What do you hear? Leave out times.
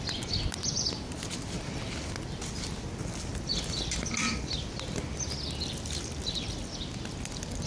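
Small birds chirping faintly throughout, with a few sharp knocks and clatters.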